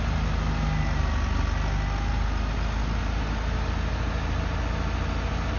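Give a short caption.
Massey Ferguson 385's four-cylinder diesel engine running steadily under load, driving a wheat thresher through its PTO shaft; the engine and the thresher drum make one continuous steady drone.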